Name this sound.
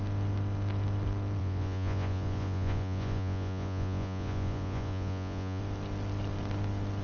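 hum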